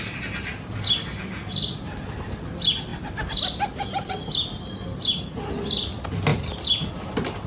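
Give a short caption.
A bird chirping.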